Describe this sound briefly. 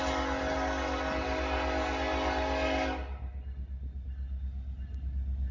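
BNSF SD70ACe locomotive horn sounding the grade-crossing signal: long, long, short, long. Beneath it runs the low rumble of the locomotives' EMD two-stroke diesel engines, growing louder as the coal train approaches.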